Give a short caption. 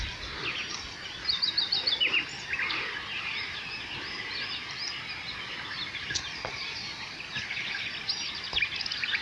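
Several songbirds chirping and singing over a faint outdoor hush.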